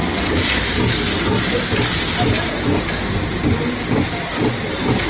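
Tailor's scissors cutting through trouser cloth in short snips, about two a second, over a steady hiss.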